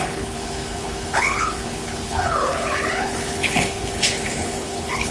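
Kittens about five weeks old mewing faintly, two short calls that bend in pitch about one and a half and two and a half seconds in, amid soft ticks and scuffles of play on a rug.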